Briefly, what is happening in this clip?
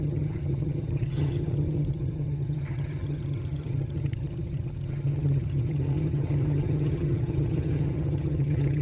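Cruiser motorcycle's engine running under way, heard close up from its handlebars.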